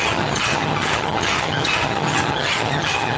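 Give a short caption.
Hand-cranked centrifugal honey extractor being spun fast with the lid closed: its crank gearing clicks and squeaks rapidly and steadily.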